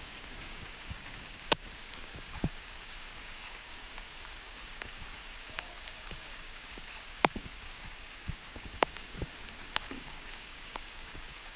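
Steady rain falling, a continuous hiss with scattered sharp drips of water striking surfaces close to the microphone, about one every second or so.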